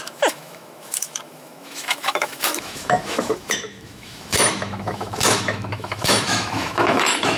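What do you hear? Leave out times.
Repeated sharp metal knocks and clinks: a hammer striking a pressed Yamaha 701 crankshaft to true its flywheels, with lighter clicks as the crank is handled. A low steady hum comes and goes underneath in three stretches.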